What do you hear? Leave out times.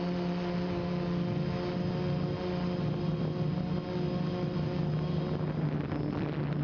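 Electric motors and propellers of a DJI Phantom quadcopter, recorded by the GoPro on its own frame: a loud, steady buzz.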